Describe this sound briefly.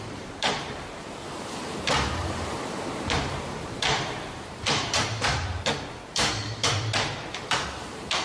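A series of sharp thuds, each with a short low boom.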